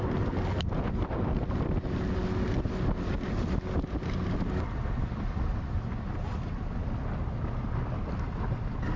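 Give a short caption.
Small boat's outboard motor running under way, with heavy wind buffeting the microphone.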